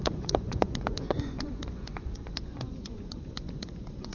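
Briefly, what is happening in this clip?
The low rumble of large fireworks shells dying away after their bursts, fading steadily.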